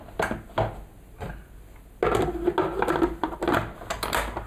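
Plastic clicks and clatter of a Bosch food processor's clear bowl, lid and food pusher being handled and fitted back onto the base. A few knocks early on, then a quick run of clicks from about two seconds in.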